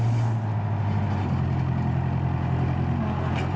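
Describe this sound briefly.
Case 4-390 four-cylinder diesel engine of a 1994 Case 580 Super K backhoe running steadily.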